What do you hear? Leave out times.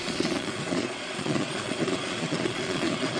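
Electric mixer switched on and running steadily at speed, its motor whirring as it beats a cake mix.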